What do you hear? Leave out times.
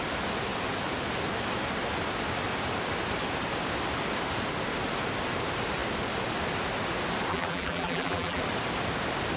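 Loud, steady static hiss: an even noise with nothing else in it. It is a fault on the recording's sound track rather than a sound in the room.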